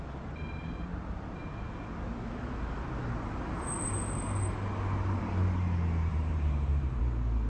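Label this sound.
crossing signal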